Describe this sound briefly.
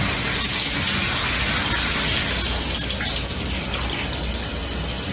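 Handheld shower head spraying water onto a dog's coat: a steady hiss of running water.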